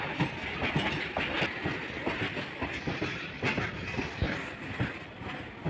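Covered freight wagons rolling past close by, their wheels clacking over the rail joints in a rapid run of clacks over a steady rolling rumble and rattle.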